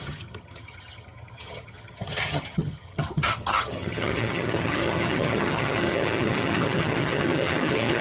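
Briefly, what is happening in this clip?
1985 Indesit 822 front-loading washing machine on its wash tumble.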